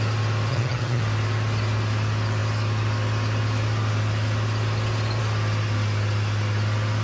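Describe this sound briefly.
Oliver 1850 tractor engine running steadily under heavy load, pulling a moldboard plow through old sod. The engine hum holds an even pitch throughout.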